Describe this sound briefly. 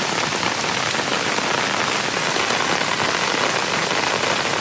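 Heavy rain falling steadily on a tent.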